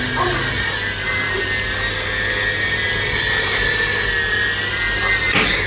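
Tiny FPV micro quadcopter's motors spinning in flight, a steady high-pitched whine that wavers slightly in pitch. A single sharp knock sounds near the end.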